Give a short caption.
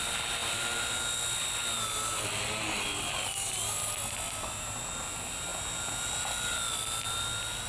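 Blade mCP X micro collective-pitch RC helicopter flying, its motor and rotor giving a steady high whine.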